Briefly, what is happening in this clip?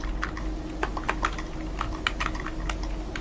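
Typing on a computer keyboard.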